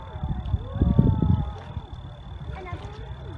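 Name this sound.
people exclaiming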